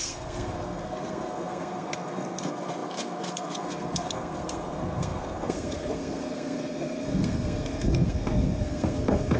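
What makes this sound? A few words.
machine hum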